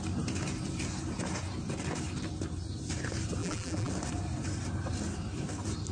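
Hands crushing and crumbling chunks of dried mud, powdery dirt grinding and sifting between the fingers with scattered crisp crunches. A steady low rumble runs underneath.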